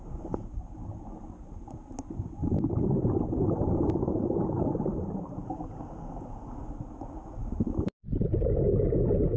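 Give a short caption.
Scuba diver breathing through a regulator underwater.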